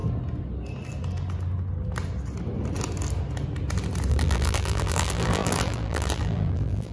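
Crinkly plastic snack packet being handled and crushed, a dense crackling rustle that is loudest in the middle.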